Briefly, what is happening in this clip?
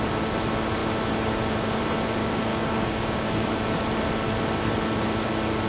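Motor and propeller of an FPV model aircraft, heard from its onboard camera, running at a constant steady pitch with a rushing hiss of air beneath it.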